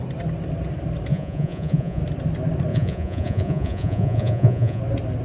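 Light metallic clicks and ticks, scattered irregularly, as a hand tool and bolts are handled on a Fiat 640 tractor clutch pressure-plate assembly, over a steady low hum in the background.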